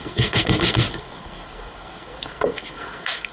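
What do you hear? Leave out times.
Short bursts of rubbing and scraping with a few sharp clicks, from a clear acrylic stamp block and card being handled, pressed and set down on a craft mat while stamping.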